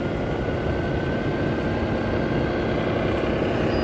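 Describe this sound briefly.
Radio-controlled model tractor-trailer with a child riding on it, driving slowly: a steady motor hum over the even background noise of a large exhibition hall.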